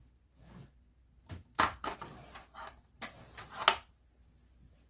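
A round lid knocked and clacked against a plastic activity cube toy: a run of sharp clacks between about one and a half and four seconds in, two of them louder than the rest.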